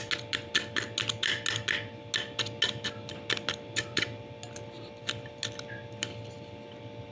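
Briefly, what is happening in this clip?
Plastic spoon clicking against a plate while rice and chicken are stirred.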